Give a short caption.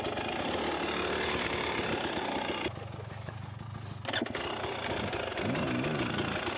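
KTM 300XC single-cylinder two-stroke dirt bike engine running as the bike is ridden, its revs rising and falling with the throttle.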